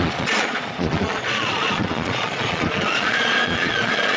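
GAZ rally car's engine heard from inside the cabin, pulling hard at stage speed with its pitch rising and falling through gear changes. About three seconds in, a steady high tyre squeal joins as the car turns through a right-hander.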